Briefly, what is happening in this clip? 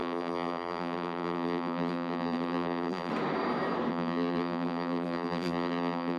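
Sanitaire SC679J commercial upright vacuum running over carpet with its Vibra-Groomer II brush roll: a steady motor drone with a constant high whine and a lower hum that comes and goes.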